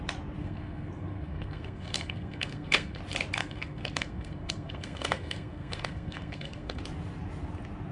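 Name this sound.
plastic packaging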